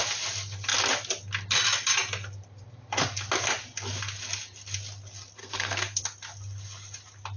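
Plastic bag crinkling and rustling in irregular bursts as a bag of salt is opened to take out a tablespoonful, over a low steady hum.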